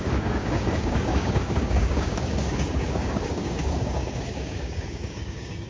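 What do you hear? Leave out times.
Freight cars rolling past with a steady clickety-clack of wheels on the rails.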